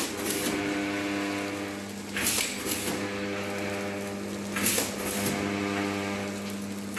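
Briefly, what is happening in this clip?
Vertical form-fill-seal pouch packing machine running in a steady cycle.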